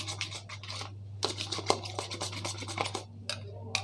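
A metal palette knife stirs and scrapes white glaze around a small plastic bowl in quick repeated strokes. There are two fast runs in the first two seconds, then a few single scrapes.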